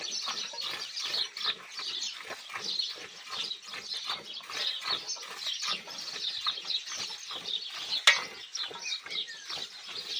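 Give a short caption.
Cow being milked by hand.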